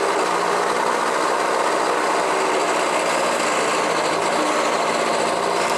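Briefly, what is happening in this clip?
John Deere 6430 tractor's four-cylinder diesel running steadily under load, heard from inside the cab, while the power take-off drives the Shelbourne Reynolds muck spreader's beaters flinging muck.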